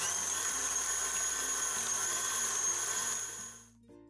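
KitchenAid Artisan stand mixer running, its wire whisk beating eggs and sugar toward the ribbon stage; a steady motor whine over whisking noise that fades out about four seconds in.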